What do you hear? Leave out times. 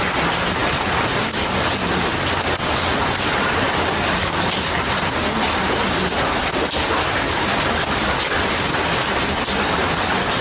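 Steady rain falling, a constant hiss dotted with many small, sharp drop ticks.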